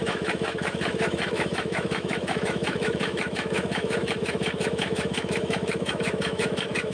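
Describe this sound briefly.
Small petrol engine running steadily with a fast even beat, belt-driving a flywheel chaff cutter (toka) that is chopping green fodder.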